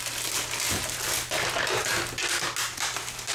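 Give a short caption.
A plastic bag of dried black-eyed peas crinkling and rustling as it is handled and opened, with many irregular small crackles and clicks.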